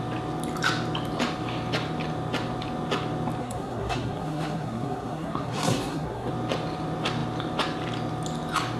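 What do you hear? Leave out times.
Close-miked eating sounds: sweet potato leaves (kamote tops) and a slice of fresh tomato being bitten and chewed. The sound is a string of irregular wet clicks and crunches, with a few sharper ones, over a faint steady hum.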